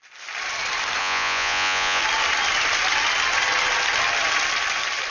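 Audience applause, a dense clapping crowd that swells up almost at once, holds steady and begins to fade near the end.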